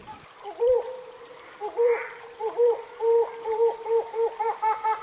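Stream-like water noise for about a second, then a hornbill calling: a run of short notes that dip and rise in pitch, coming faster and more evenly near the end.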